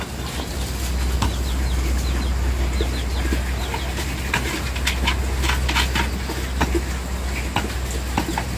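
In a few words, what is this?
electric motor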